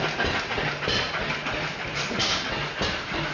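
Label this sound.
stationary engine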